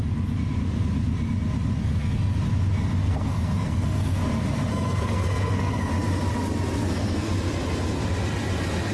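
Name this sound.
freight train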